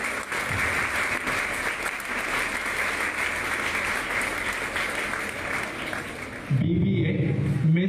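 Audience applauding steadily in a hall for about seven seconds, then a loud voice cuts in over the clapping near the end.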